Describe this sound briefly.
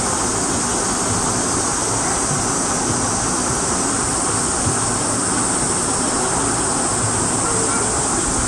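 Steady, high-pitched buzzing chorus of insects over an even lower background hiss.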